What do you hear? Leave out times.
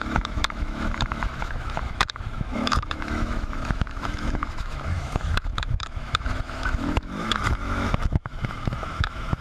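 Dirt bike engine running hard on a rocky trail.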